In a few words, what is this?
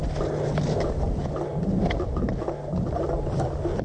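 footsteps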